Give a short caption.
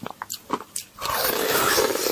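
Close-up crunching and chewing of coloured ice: many sharp, rapid crunches as the ice is bitten and ground between the teeth.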